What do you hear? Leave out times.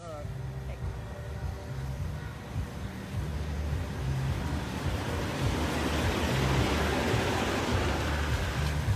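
Busy street din: idling diesel semi-truck engines rumbling under the chatter of a large crowd.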